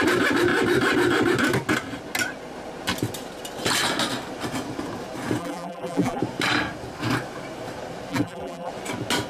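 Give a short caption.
Fine fretsaw blade cutting through thin brass sheet with rapid back-and-forth strokes. It comes in three spells.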